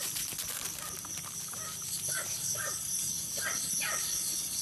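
Night insects chirring steadily, with a landed fish thrashing in grass, a cluster of sharp slaps and rustles under a second in. A few short faint chirps sound through the middle.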